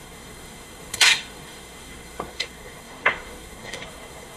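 Ground lead's clip being hooked onto a vacuum-tube voltmeter: a few sharp clicks and taps, the loudest about a second in, over a low steady hum.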